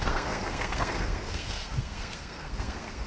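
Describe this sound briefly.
Wind buffeting the microphone and tyre noise from a mountain bike riding a downhill trail, with the bike rattling and knocking over the bumps.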